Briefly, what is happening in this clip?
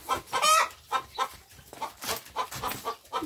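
Chickens clucking.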